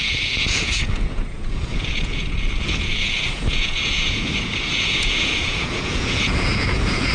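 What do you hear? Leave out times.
Wind buffeting an action camera's microphone and water rushing past a kiteboard riding at speed.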